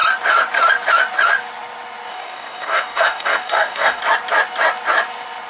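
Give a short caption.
Cast iron can opener part being hand-sanded with sandpaper.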